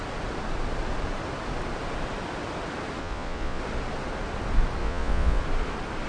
cilaos, ile de la reunion
vent dans conniferes